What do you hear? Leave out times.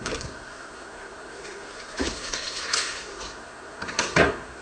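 Table knife spreading butter on a slice of bread on a wooden cutting board.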